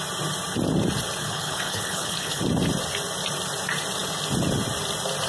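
Kitchen faucet running steadily into a stainless steel sink as fish are rinsed by hand under the stream, with a dull rush of water about every two seconds.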